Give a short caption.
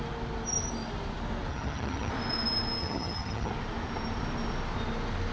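City street traffic passing.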